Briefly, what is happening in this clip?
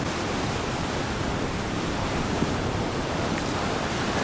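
Rough sea surf breaking over rocks along the shore, a continuous rush of white water with no let-up.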